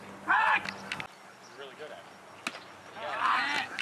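Shouted voices from the baseball field and sidelines: one loud call about half a second in and more voices near the end. A single sharp knock comes about two-thirds of the way through.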